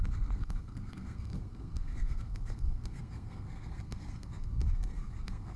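Stylus writing on a tablet: faint scratching strokes and light ticks in several short spells as words are written out.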